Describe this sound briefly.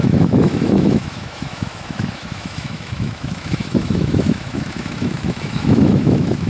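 Horse-drawn, ground-driven sickle bar mower cutting hay behind a mule team: the cutter bar's knife clatters in a fast, continuous chatter that swells and eases as the team pulls it along.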